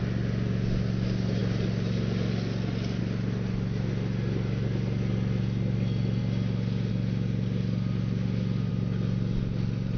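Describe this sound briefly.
Small engine of a garden tractor running at a steady speed, a constant low hum.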